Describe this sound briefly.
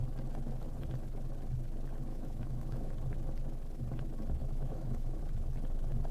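A steady low rumble of an engine running at idle, with faint scattered clicks over it.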